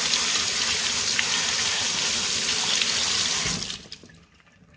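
Kitchen tap running onto cherry tomatoes in a plastic colander as they are rinsed, a steady splashing flow that is shut off about four seconds in.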